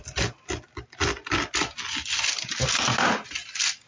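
Kitchen knife cutting the skin off a pineapple: a run of short cutting strokes through the rind, coming closer together and louder in the second half, then stopping just before the end.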